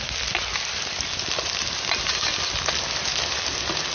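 Sliced onions frying in hot oil in a wok, with ginger-garlic and red chilli paste just added: a steady sizzle with scattered crackles and pops.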